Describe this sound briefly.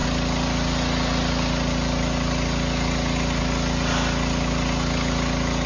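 Gas-engine pressure washer running steadily under load, with the hiss of its high-pressure spray striking house siding.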